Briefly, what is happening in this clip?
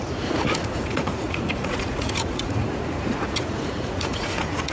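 Wire being twisted with pliers to bind a dry cane fence: sharp clicks, scraping and rustling of the canes.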